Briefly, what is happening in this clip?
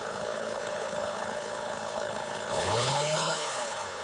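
Homelite Super XL Auto two-stroke chainsaw idling.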